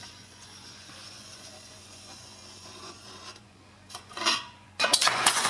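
A steel rule scraping and rubbing along a stainless steel pipe during marking out, then metal tools clattering on the workbench about four seconds in, the clatter being the loudest part.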